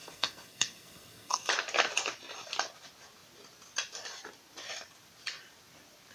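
Scissors cutting a sheet of printed paper: short snips in several quick runs, with brief pauses between them.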